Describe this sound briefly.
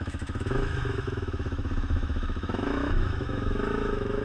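Enduro motorcycle engine running, its revs rising and falling again and again.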